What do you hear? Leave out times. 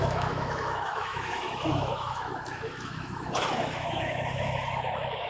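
Motorcycle engine running steadily at low revs.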